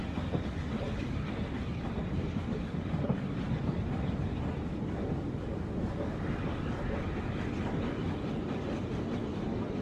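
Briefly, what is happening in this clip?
Passenger carriage of a steam-hauled heritage train heard from on board while running: a steady rumble of wheels on track, with occasional clicks over rail joints.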